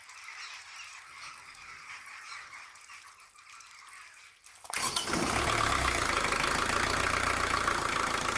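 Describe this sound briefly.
Thornycroft TK-50 marine diesel start-up.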